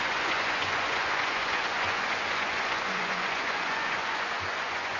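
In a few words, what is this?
applause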